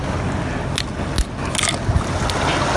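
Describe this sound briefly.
Sharp clicks and small cracks, about eight at uneven spacing, from snail shells being handled and broken open by hand on rock. A steady hiss of wind and sea runs beneath them.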